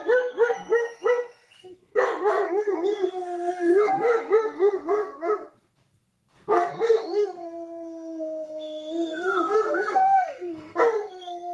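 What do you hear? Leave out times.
Two male dogs howling in five long bouts with brief pauses between.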